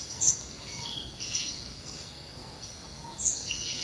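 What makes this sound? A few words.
bird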